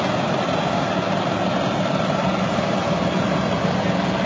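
A boat's engine running with a steady, unchanging drone.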